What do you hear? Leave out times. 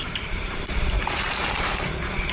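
Crickets chirping in a steady, high, evenly pulsing trill.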